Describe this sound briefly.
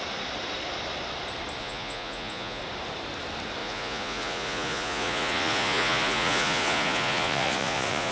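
Jet engines of an Airbus A330 twin-jet airliner running loud as it rolls along the runway at speed.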